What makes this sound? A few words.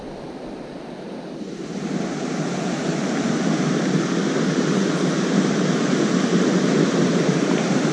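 creek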